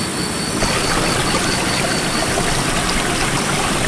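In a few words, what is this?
creek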